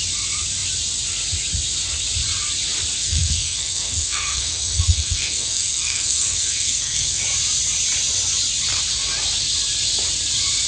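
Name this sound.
cicada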